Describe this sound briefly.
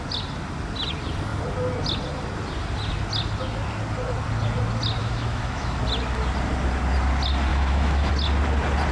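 Class 150 diesel multiple unit 150001 approaching and running into the platform, its underfloor diesel engines rumbling louder as it nears.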